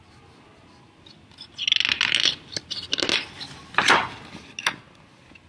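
Picture book handled and a page turned: a papery rustle about two seconds in, then a few short crisp crackles and taps of paper.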